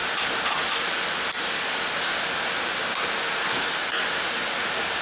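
Light clicks and taps of a paintbrush being handled at a plastic watercolour palette: about half a dozen short, sharp ticks scattered irregularly over a faint steady hiss.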